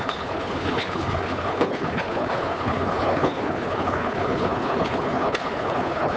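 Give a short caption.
Steam-powered sawmill running: a steady whine of several tones from the saw, over the clatter of the machinery.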